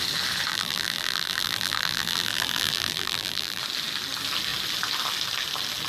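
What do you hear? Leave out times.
Heavy rain pouring down.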